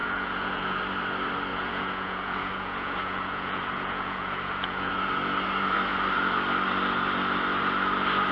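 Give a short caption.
Small fishing boat's outboard motor running steadily at cruising speed, with the rushing hiss of water and wake along the hull.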